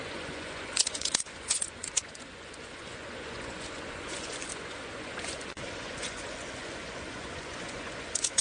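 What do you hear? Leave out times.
A river running steadily, with sharp snaps and knocks of dry sticks being broken and cut with a knife, scattered through the first two-thirds.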